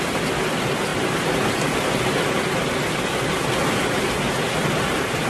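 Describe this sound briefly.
Steady rain falling, an even hiss with no breaks.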